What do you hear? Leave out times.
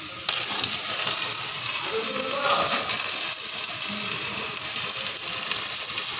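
Electric arc welding.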